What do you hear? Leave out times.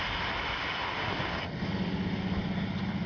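Single-engine float plane's piston engine and propeller droning steadily in cruise.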